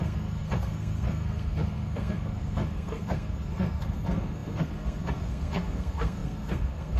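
Steam tank locomotive pulling a train of passenger coaches away at low speed: a steady low rumble of the train with hissing steam and regular exhaust beats about twice a second.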